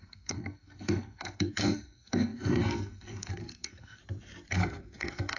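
Irregular knocks, clicks and rubbing scrapes of handling: a tool being worked in a Notifier MPS-950B fire alarm pull station to reset it, and hard objects shifted on a wooden desk.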